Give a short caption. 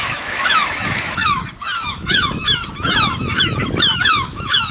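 Gulls calling.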